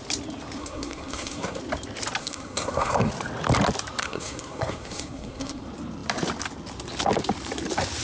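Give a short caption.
Footsteps crunching and scuffing through dry leaf litter and twigs while climbing a steep wooded slope, with irregular sharp cracks and rustling bursts as brush is pushed aside.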